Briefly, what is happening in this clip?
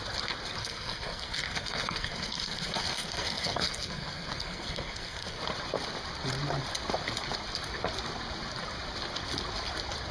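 Shallow creek water trickling.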